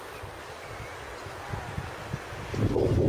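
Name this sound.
wind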